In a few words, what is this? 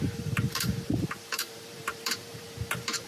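tapping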